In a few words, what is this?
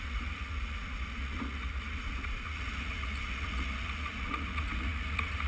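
wind noise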